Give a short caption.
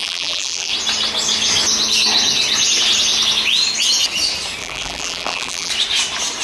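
A crowd of caged canaries chirping and singing all at once.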